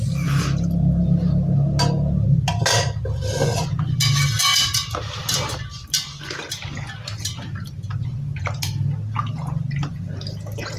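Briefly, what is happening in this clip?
Hands washing and rubbing raw tripe in a plastic basin of water.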